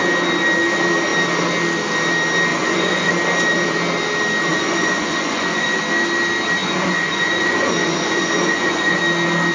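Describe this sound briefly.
Sanitaire SC888K commercial upright vacuum running steadily as it is pushed over low-pile indoor/outdoor carpet, with a steady high whine over the rush of its motor.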